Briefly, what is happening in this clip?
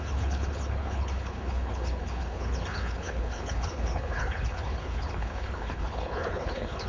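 Low steady rumble of ST44 (M62) diesel locomotives, with two-stroke V12 engines, working a freight train in the distance.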